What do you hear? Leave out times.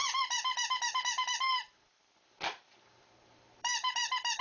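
Rubber squeeze toy squeezed over and over.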